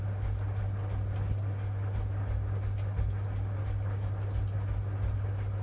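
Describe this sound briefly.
1960 Constructa K5 front-loading washing machine in its wash cycle: the drum motor hums steadily while water and suds slosh in the turning drum.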